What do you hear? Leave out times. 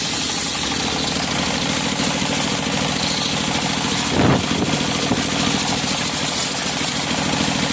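Engine-driven sawmill circular saw blade running and cutting a teak log: a steady engine drone under the dense hiss of the blade through the wood.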